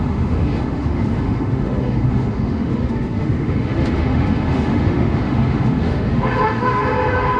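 Steady street noise with passing traffic, and a vehicle horn sounding once, a level blast of a bit over a second, near the end.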